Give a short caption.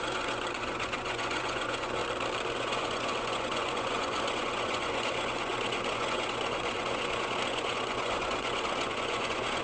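Homemade three-phase induction motor with a coffee-can rotor spinning up after power-on: a rapid mechanical rattle and whir.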